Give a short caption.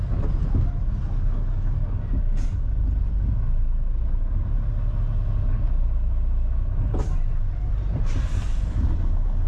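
A truck's diesel engine running with a steady low rumble, heard from inside the cab as the truck moves slowly.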